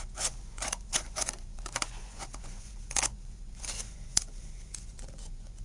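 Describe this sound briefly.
Scissors cutting through a sheet of black sandpaper to make fingerboard grip, heard as a run of short, irregular snips.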